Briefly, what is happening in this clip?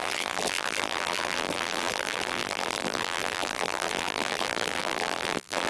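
Heavy rain drumming on a tent's fabric, heard from inside the tent: a dense, steady patter of countless separate drop hits.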